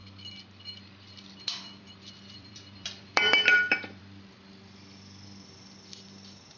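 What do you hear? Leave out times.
An electric heater's glass bulb being cracked and broken.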